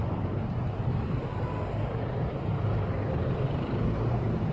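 Steady city traffic noise with a low rumble, heard from a moving bicycle.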